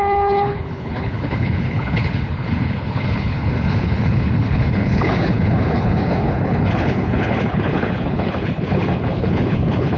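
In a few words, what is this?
train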